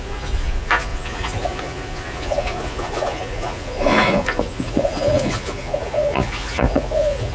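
Hardwood workpiece being set down and turned on a wooden workbench, with a few sharp knocks, the loudest two about half a second apart near the end. A bird coos softly several times in the second half.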